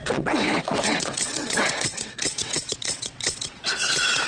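Revolver mechanism clicking: a fast, irregular run of sharp metallic clicks, with a brief metallic ring near the end.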